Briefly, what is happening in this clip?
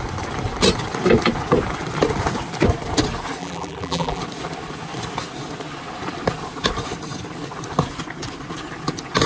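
Pork simmering and sizzling in its spiced gravy in a pot, a continuous crackle and bubble, with a wooden spoon stirring and clacking against the pot now and then.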